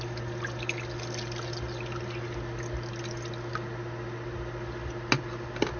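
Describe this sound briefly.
Tap water running from a bathroom faucet into a washcloth-lined sink while a denture brush is rinsed under the stream, over a steady low hum.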